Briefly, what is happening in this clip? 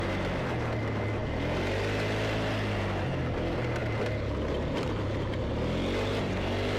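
ATV engine revving hard under acceleration, its pitch climbing and easing back several times in long swells.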